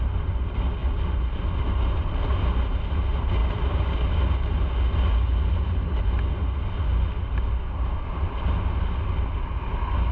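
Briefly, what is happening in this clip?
Motorcycle on the move, its engine running steadily under a heavy low rumble of wind noise.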